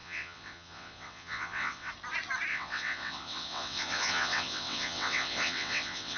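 A large flock of domestic laying ducks quacking, many calls overlapping at once, growing louder about a second in.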